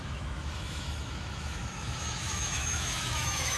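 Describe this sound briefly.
Electric ducted fan of an HSD Super Viper RC jet (JP 105 mm all-metal fan on 12S) whining in a flyby.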